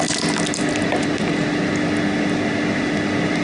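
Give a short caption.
A plastic ladle stirring and lifting thick, chunky soup in a slow cooker's crock.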